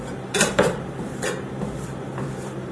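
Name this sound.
metal scraper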